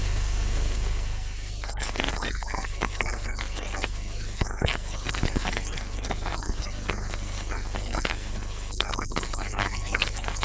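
A steady low hum under a hiss that eases a little about a second in, with a few faint ticks.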